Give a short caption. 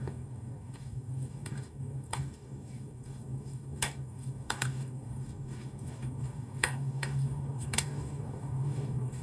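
A metal spoon stirring and pressing mashed tofu and chopped dried shrimp in a glass bowl: soft squishing with scattered sharp clicks of the spoon against the glass. A steady low hum runs underneath.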